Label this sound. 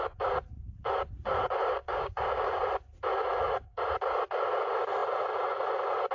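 radio static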